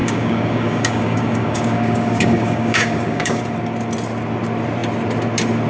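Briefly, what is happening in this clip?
Thin sheet-steel duct segments being bent and fitted by hand on a steel workbench: scattered metallic clanks and knocks.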